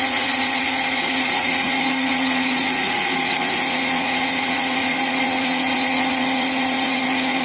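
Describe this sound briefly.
Electric spice grinder with a stainless-steel jar running at full speed, grinding black peppercorns to powder.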